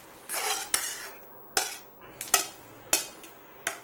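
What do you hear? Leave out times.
A spoon scraping and knocking against a vessel as sautéed vegetables are stirred into pearl millet and wheat flour for adai batter.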